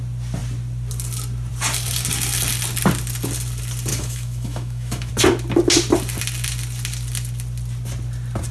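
Golf balls rolling and crackling under a 750 lb steel gun safe as it is pushed across a concrete floor: a gritty rush starting about one and a half seconds in, then a quick cluster of sharp knocks.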